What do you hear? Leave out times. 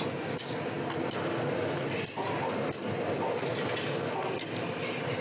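Layered parathas frying in oil on a large flat iron griddle, sizzling steadily, with metal tongs clicking and scraping against the griddle as they are turned.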